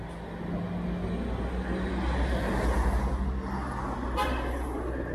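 Street traffic: a motor vehicle's engine drone swells as it passes close, loudest about two and a half seconds in, then fades. A short sharp sound cuts in about four and a half seconds in.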